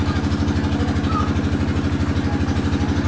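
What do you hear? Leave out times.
A small engine or motor running steadily with a fast, even pulse and a low hum, unchanging throughout.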